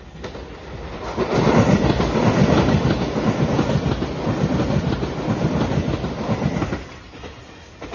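JR Shikoku 8000 series Anpanman-liveried electric limited express train passing close by, its wheels clacking rapidly over the rail joints. The noise swells about one and a half seconds in and drops away sharply about six and a half seconds in.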